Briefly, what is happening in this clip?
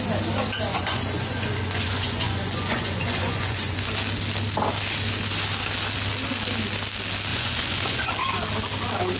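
Wagyu beef sizzling steadily on a teppanyaki iron griddle.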